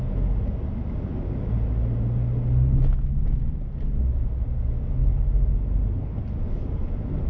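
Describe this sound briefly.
Car interior driving noise: a low, steady engine and road rumble, with the engine tone shifting in pitch now and then as the car travels at road speed.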